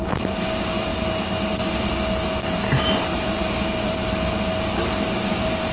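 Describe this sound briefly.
Indoor room tone.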